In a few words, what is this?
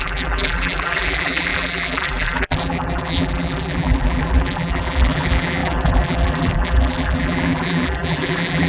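fountain, traffic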